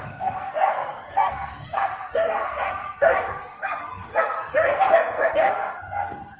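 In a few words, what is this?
gull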